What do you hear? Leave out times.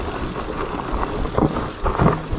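Bicycle ridden over a rough trail: steady tyre and drivetrain noise with frequent rattles and knocks, and some wind on the microphone.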